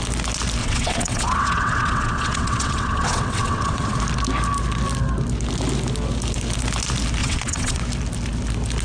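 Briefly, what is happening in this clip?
Bead-filled slime being squeezed and stretched in the hands, giving many small crackling clicks and pops.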